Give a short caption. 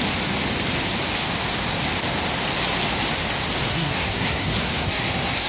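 Heavy rain falling steadily during a thunderstorm.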